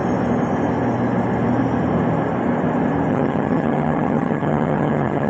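Steady low hum and rumble of a railway station hall.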